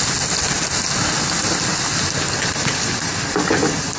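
Battered fish bajji deep-frying in a steel kadai of hot oil, a steady sizzle with small crackling pops. A few short knocks sound near the end.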